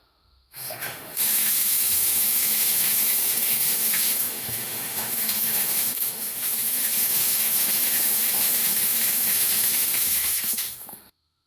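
Shower water running hard, turned on at a Delta single-handle valve about half a second in and shut off abruptly near the end. It is a test run at full hot after the valve's temperature limit stop has been moved to allow hotter water.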